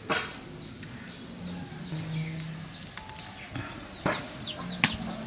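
An egg clinking against a steel wok as it is set into it, then faint bird chirps and two sharp knocks near the end.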